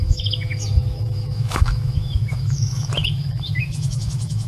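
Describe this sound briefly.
Meadow ambience: scattered bird chirps and trills and a steady high insect whine over a low rumble.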